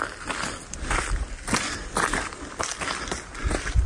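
Footsteps on a gravel path, about two steps a second.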